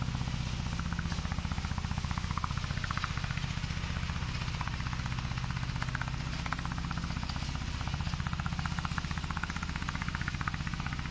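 Rubber-tracked brush mower running steadily at working speed, its engine giving a fast, even pulsing beat.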